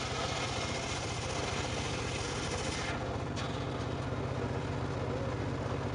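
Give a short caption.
Homemade engine-driven circular saw bench running steadily while its blade rips a log lengthwise.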